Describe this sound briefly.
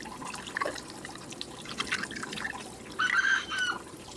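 Water splashing and dripping while the ink-soaked foam pad from an Epson L3110 printer's waste ink tank is rinsed and squeezed by hand, with two short high squeaks along the way.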